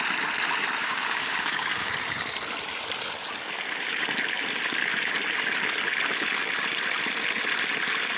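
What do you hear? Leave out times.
A steady stream of water gushing from the open end of a pipe and splashing onto wet leaf litter.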